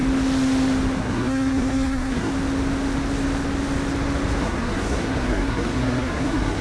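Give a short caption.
Brushless electric motor and propeller of a Parkzone P-51D Mustang BL foam RC plane droning steadily in flight, heard from a camera mounted on the plane over a steady rush of airflow noise.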